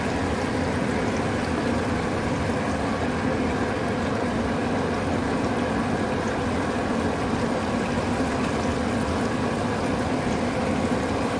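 Beef pieces frying in a pan of bubbling oil: a steady sizzle.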